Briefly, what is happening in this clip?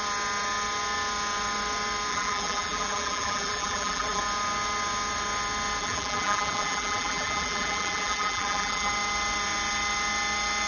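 CNC router spindle whining steadily as its bit carves a foam block, several high tones held at a constant pitch.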